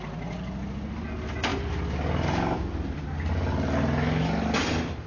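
A vehicle engine running, its pitch rising and falling in the middle, with a couple of sharp clicks or knocks, one about one and a half seconds in and one near the end.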